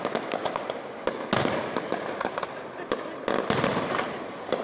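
Aerial firework shells bursting in a rapid, irregular barrage of sharp bangs over a crackling haze, with dense clusters about a second and a half and three and a half seconds in.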